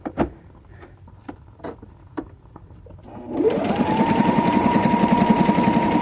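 Electric sewing machine stitching a zigzag through paper pages. After a few light clicks, the motor spins up about three seconds in to a steady high whine with rapid, even needle strokes, runs for nearly four seconds, and stops.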